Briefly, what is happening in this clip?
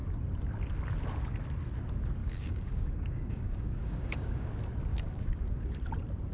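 Wind rumbling steadily on the microphone over the sea. A few faint, short clicks fall through it.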